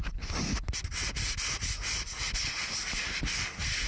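Fingers rubbing and scratching all over a GoPro Hero 5 Black in a DEYARD aftermarket frame case, heard through the camera's own sensitive microphones as loud, continuous scratchy handling noise.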